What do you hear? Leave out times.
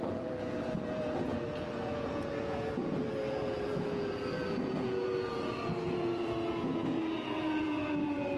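Electric train running on rails, with its motor whine falling slowly in pitch as it slows and its wheels clicking over rail joints.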